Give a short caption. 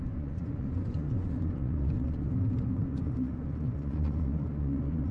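Car driving at a steady pace, heard from inside the cabin: a steady engine hum at one pitch over a low rumble of tyres on the road.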